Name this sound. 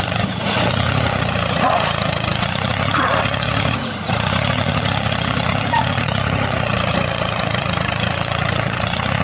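tractor engine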